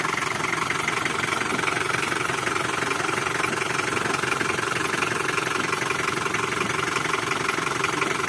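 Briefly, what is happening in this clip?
Off-road jeep engine idling steadily and evenly.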